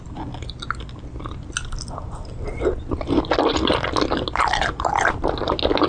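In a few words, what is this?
chewing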